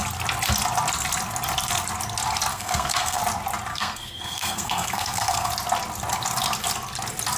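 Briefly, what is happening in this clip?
Kitchen tap running into a stainless steel sink, the water splashing over hands rubbing a lemon and ginger root as they are rinsed.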